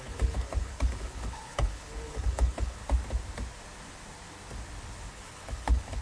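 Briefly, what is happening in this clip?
Computer keyboard typing.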